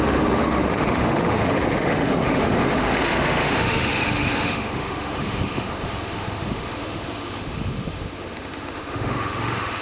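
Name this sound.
vehicle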